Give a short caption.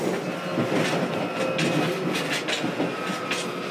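Running noise inside a 303 series EMU motor car: the Toyo IGBT VVVF inverter whining in thin tones that fall steadily in pitch as the train slows, over the rolling rumble of the wheels.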